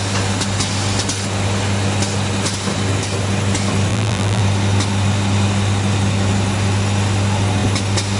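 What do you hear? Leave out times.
Factory machinery running with a steady low hum and a constant noise bed, with faint scattered ticks.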